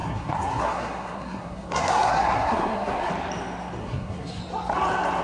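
Racquetball rally: the hollow rubber ball cracks off racquets and the court walls about four times, with each hit echoing in the enclosed court. The loudest strike comes a little before halfway.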